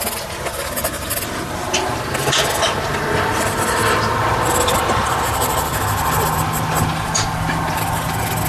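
Graphite pencil scratching lightly across sketchbook paper as a landscape is sketched. There are a few sharp clicks, the loudest about two and a half seconds in, and a faint low steady hum comes in about two seconds in.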